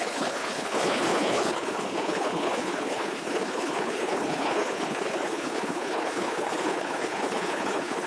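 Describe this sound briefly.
Mountain waterfall pouring over rock: a steady, even rush of falling water.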